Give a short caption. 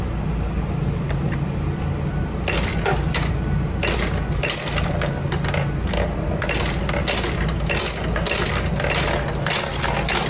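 Pachinko machine being played.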